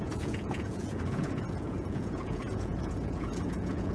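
Vehicle driving, its steady engine and road rumble overlaid with scattered light clicks and rattles.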